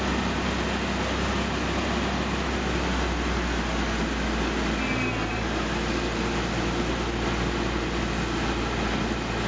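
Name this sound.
lock water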